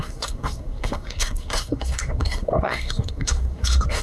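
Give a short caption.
Close-miked chewing of a mouthful of rice in yellow braised sauce, with many small wet clicks and lip smacks.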